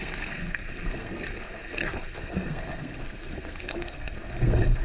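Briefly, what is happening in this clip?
Muffled underwater water noise: a low steady rumble with gurgling and sloshing, as heard by a camera held below the surface.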